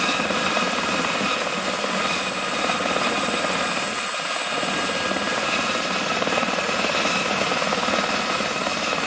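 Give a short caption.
Aerospatiale SA341G Gazelle helicopter running on the ground with its rotor turning: a steady high whine from its Astazou IIIA turboshaft engine over the noise of the rotor.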